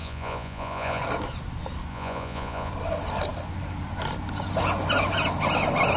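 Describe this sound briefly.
Electric motor and gears of a scale RC jeep crawler whining as it climbs a dirt bank, the pitch rising and falling with the throttle, with scattered clicks and crackles.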